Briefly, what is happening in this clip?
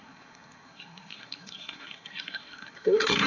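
Iced coffee being poured into a white ceramic cup: faint drips and small ticks.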